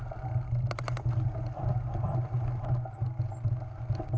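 Wind buffeting the camera's microphone with a steady low rumble while a mountain bike rolls over a grassy trail, with a quick cluster of sharp rattles about a second in as the bike jolts over bumps.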